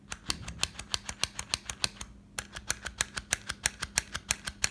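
Rapid, even metallic clicking from a restored Astra 4000 Falcon pistol being worked by hand, about seven sharp clicks a second. The clicks come in two runs with a short break a little past two seconds in.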